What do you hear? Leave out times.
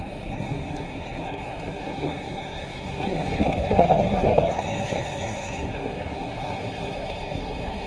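Scuba regulator breathing heard underwater.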